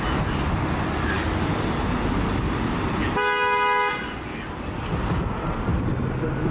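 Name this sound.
vehicle horn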